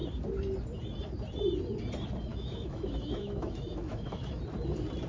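Domestic pigeons cooing in a loft, low calls overlapping one another, with a steady run of short high chirps and a few light clicks over them.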